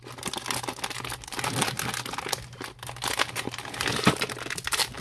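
Clear plastic bag of jewelry crinkling and crackling as hands pull and pick at its sealed top, trying to open it; a dense, uneven run of crackles throughout.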